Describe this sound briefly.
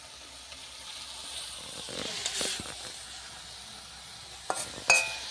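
Chopped bathua greens sizzling in mustard oil in a wok, stirred with a flat metal spatula.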